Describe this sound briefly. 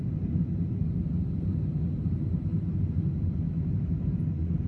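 Airbus A321 cabin noise during the climb after takeoff: a steady low rumble of engines and airflow heard from a window seat over the wing, with a faint high tone above it.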